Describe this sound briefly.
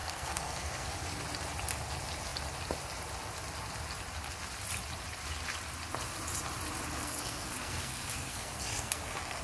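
Eggplant slices frying in olive oil in a stainless steel pan: a steady sizzle with scattered small crackles and pops.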